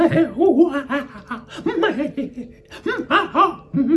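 A man laughing in three bursts with short pauses between them.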